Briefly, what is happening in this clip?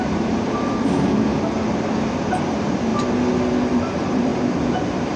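Steady hiss and hum inside a parked Boeing 787 at the gate, with faint short tones scattered through it.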